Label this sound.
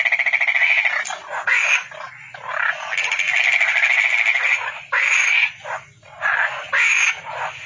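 frog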